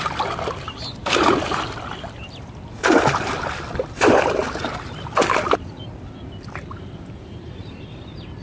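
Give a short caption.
Water splashing in a shallow muddy ditch.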